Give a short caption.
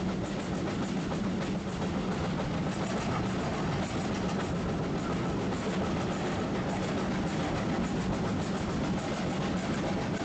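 HO-scale model trains running on the layout's track, a steady rolling noise of wheels and motors with a low hum that grows louder as the train nears.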